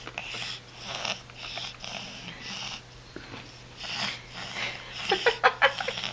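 A baby's breathing and wet mouth sounds while she eats rice cereal from a spoon: soft, hissy breaths repeating every half second or so, then a short run of smacking clicks and little vocal bits about five and a half seconds in.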